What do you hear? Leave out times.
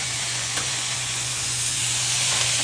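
Ground beef, onion and green peppers sizzling in a nonstick frying pan as they are stirred with a plastic slotted spatula, with occasional clicks of the spatula against the pan.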